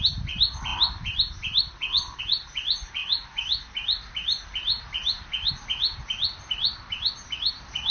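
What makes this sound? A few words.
bird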